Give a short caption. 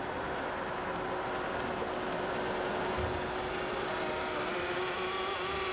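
Radio-controlled scale model truck driving slowly: a steady engine-like drone with a constant hum under it.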